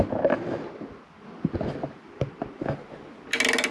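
Hand socket ratchet clicking rapidly for about half a second near the end as it turns a bolt on a chrome license plate bracket, with scattered light clicks and knocks before it.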